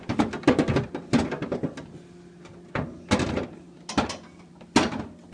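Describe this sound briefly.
Plastic freezer ice bin being handled and pushed into place: an irregular series of knocks, bumps and clatters.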